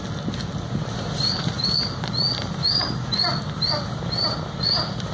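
Short, high cries repeating about twice a second, each one falling in pitch, from an animal close by.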